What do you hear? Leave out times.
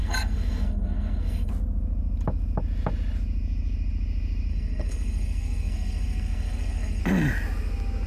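Steady low rumble of a car idling, heard from inside the cabin.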